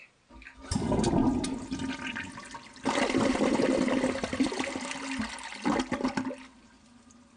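Water rushing loudly for about six seconds, starting about half a second in, with a steady low hum under it that lingers as the rush dies away near the end.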